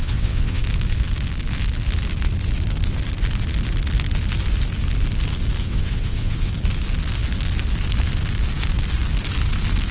Ambiance Fire Bushes Loop Stereo
Close Recording of a Fire in Bushes (loop).
Gears: Zoom H5